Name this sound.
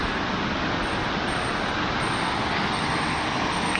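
stream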